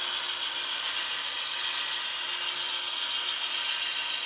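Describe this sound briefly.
HO scale model freight train rolling by: a steady rush and rattle of small metal wheels on the rails, with the locomotives' motors running.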